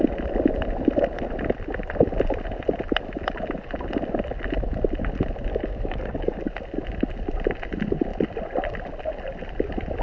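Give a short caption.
Muffled underwater sound picked up through a camera's waterproof housing: a steady low water rush with dense crackling and popping throughout.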